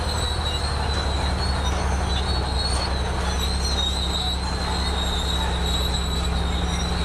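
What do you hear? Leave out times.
Bulldozer working: its diesel engine runs steadily under a constant high-pitched squeal from its steel crawler tracks.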